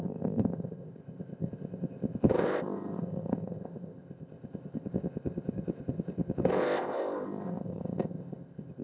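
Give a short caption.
Kawasaki Z650 parallel-twin engine through a Lextek XP8C carbon-fibre slip-on silencer, revved at a standstill.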